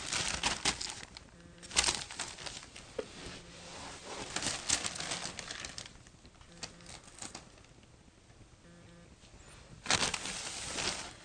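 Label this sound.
wrapping paper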